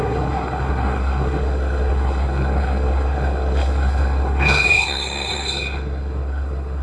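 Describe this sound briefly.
KiHa 110 diesel railcar running along the line.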